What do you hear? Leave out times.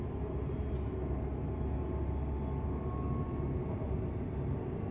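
Siemens Class 350 Desiro electric multiple unit heard from inside the passenger saloon, gathering speed.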